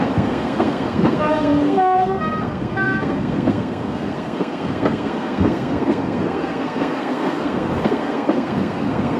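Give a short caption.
Train running noise heard from an open coach window behind class 37 diesel locomotive 37215: steady rumble of the train on the track with the diesel engine working.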